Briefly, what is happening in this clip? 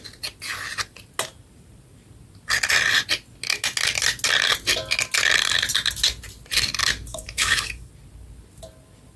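A wet, square slate pencil being scraped and cut with a blade, making quick gritty crunching scrapes. They come in three spells.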